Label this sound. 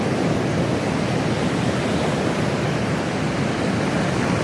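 ocean waves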